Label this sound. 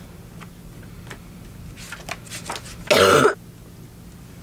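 cough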